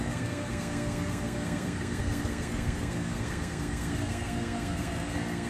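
Steady mechanical hum with a few low tones, over an uneven low rumble.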